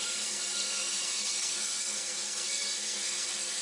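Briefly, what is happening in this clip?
Bandsaw with a wide blade ripping a long straight cut through a thick block of wood: a steady motor hum under the loud hiss of the blade in the wood.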